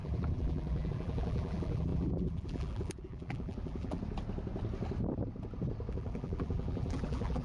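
A fishing boat's engine runs steadily with a low, even thudding, and a few clicks and knocks sound from on board, two of them louder, about two and five seconds in.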